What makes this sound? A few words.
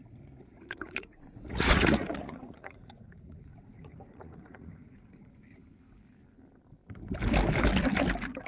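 scuba bubbles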